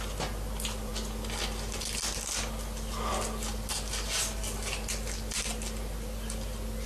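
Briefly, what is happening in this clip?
Adhesive sheet being peeled and torn off a lint roller.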